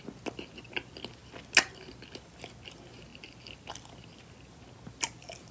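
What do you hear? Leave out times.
A person chewing a mouthful of barbecue-sauced ribs and fries, soft and wet, with a few sharp clicks spread through.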